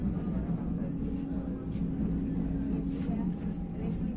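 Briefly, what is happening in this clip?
Steady running noise inside the cabin of a moving electric suburban train, with a faint drawn-out hum that slides slowly in pitch and scattered clicks from the running gear.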